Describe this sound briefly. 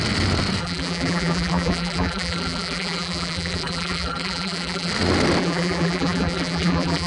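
SK450KK2 quadcopter's electric motors and propellers running steadily, heard from its onboard camera: a steady buzzing hum with a higher whine, the pitch shifting slightly with throttle. Several louder stretches of rushing noise come and go as it flies.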